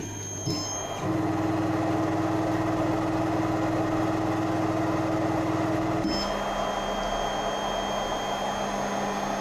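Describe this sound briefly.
Flowfon P20 3D printer's stepper motors running through automatic bed leveling: a steady whine that changes pitch each time a different axis moves.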